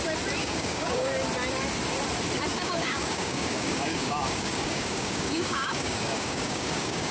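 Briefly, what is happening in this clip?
Shallow mountain creek rushing and splashing over rocks in a steady, even rush of water. Faint voices come and go over it.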